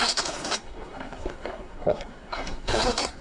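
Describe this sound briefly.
Mukbang eating sounds: repeated loud, wet slurps of noodles in red sauce from a bowl, with chewing and small clicks in between.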